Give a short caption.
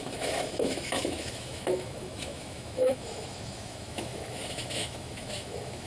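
Scattered light knocks, clicks and scrapes of hand tools and a long bar against metal as an alternator is worked into its mounting bracket.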